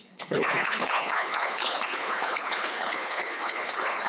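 Audience applauding, starting about half a second in and keeping up a steady clatter of many hands.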